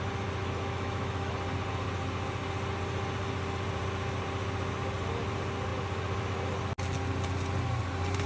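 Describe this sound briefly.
Engine of a mobile flash-butt rail welding machine running steadily with a low hum.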